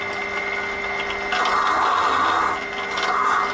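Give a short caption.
Pillar drill running with a wire cup brush in its chuck, a steady motor hum under irregular spells of harsh rasping as a metal bunk frame bar is pressed against the spinning brush to clean it back to bare metal.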